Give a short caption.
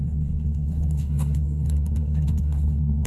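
Car engine idling, a steady low hum heard inside the cabin, with scattered light clicks and taps over it.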